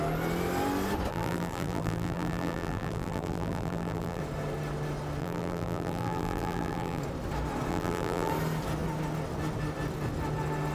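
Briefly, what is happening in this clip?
Mitsubishi Lancer Evo's turbocharged four-cylinder engine heard from inside the car on track. The revs climb repeatedly and break off at gear changes through its paddle-shift sequential gearbox, with steadier stretches between the pulls.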